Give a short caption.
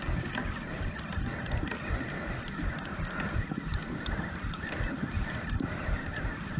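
PENN Battle II 5000 spinning reel cranked steadily against a hooked fish, giving a steady whirring whine with many small clicks.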